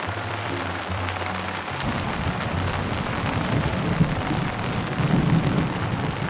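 Steady rain falling on water, with thunder rumbling in from about one and a half seconds in: a sharp crack near the middle, then a louder rumble a second later.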